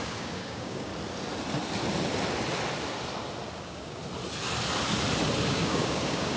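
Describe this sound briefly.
Sea waves washing in and breaking on the shore, with wind buffeting the microphone.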